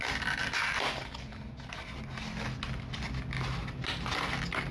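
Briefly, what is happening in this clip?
Plastic and cardboard packaging being handled and unwrapped: irregular crinkling and rustling in bursts, with small clicks and taps, as a plastic bag and a clear plastic sleeve are crumpled and a paper box is handled.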